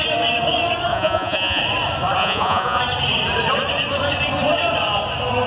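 Indistinct speech over the steady din of a large crowd.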